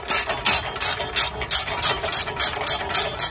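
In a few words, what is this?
ratchet wrench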